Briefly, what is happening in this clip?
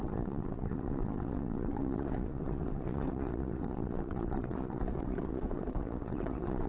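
Mountain bike running fast downhill over a rocky gravel trail: a steady rumble of knobby tyres over loose stones, full of constant rattling and clicking from the bike, with wind buffeting the camera microphone.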